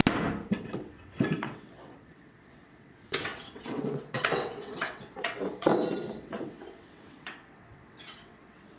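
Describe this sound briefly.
Kitchen utensils, metal and wooden, knocking and clinking against each other and the drawer as they are handled in a kitchen drawer.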